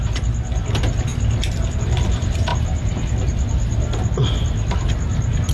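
Small wrench tightening the bolt of a side-post battery terminal adapter: scattered light metallic clicks and scrapes as the wrench turns and shifts on the nut, with one sharper tick about one and a half seconds in.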